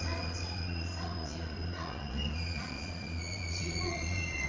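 JR E233-0 series electric train slowing into a station over a low rumble, with high steady whining tones that slowly fall in pitch as it decelerates.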